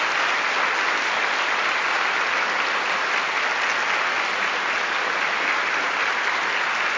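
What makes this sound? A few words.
applause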